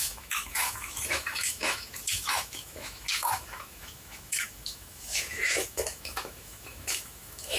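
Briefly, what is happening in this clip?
Close-miked eating: crisp crunching bites and chewing, including raw cucumber, with many short wet mouth clicks and snaps.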